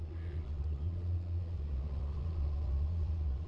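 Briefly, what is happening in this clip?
Scania N230UD OmniCity double-decker bus's five-cylinder diesel engine and drivetrain rumbling, heard from inside the passenger saloon as the bus drives on.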